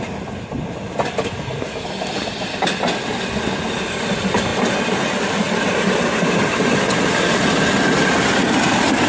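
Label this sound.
motor trolley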